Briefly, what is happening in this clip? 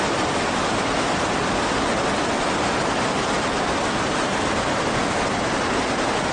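Tsunami floodwater running: a loud, steady, unbroken rush of moving water.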